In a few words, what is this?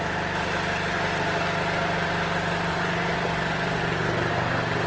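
motorcycle engine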